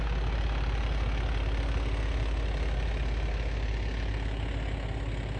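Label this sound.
fire truck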